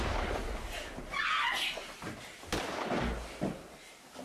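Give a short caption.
Pillow fight: cushions thudding and swishing, with feet scuffling on a wooden floor.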